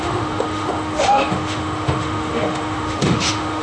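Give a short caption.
Scattered, irregular knocks and thuds with a few brief, distant children's voices, over a steady hum.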